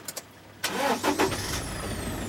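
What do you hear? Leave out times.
Safari vehicle's engine idling.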